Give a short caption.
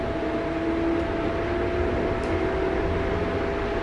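Rubber-tyred automated metro train of the Taipei Wenhu line running with a low rumble, a steady whine and a motor tone that rises slowly as the train gathers speed.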